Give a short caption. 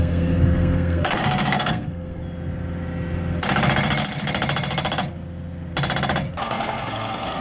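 Skid-steer-mounted hydraulic post drivers hammering wooden fence posts: rapid metallic pounding that starts and stops abruptly several times, with the skid steer's engine running underneath.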